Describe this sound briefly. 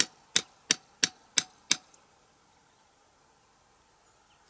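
Hammer tapping a thin metal stake into stony ground.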